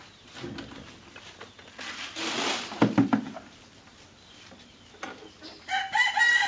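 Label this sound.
rooster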